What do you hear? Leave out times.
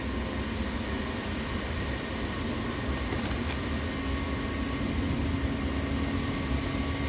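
Seibu 6000 series electric train with Hitachi GTO-thyristor VVVF inverter drive running along the line: steady rumble of wheels on rail with motor and inverter tones that shift slowly in pitch.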